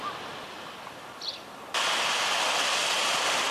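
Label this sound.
ocean waves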